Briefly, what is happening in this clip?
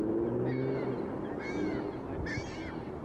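Geese honking in a string of short calls.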